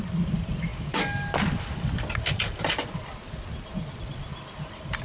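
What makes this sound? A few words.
air rifle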